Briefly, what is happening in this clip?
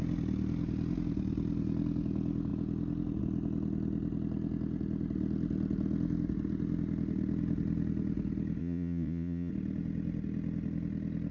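Honda CBR1000RR Fireblade's inline-four engine idling steadily through an Arrow aftermarket silencer.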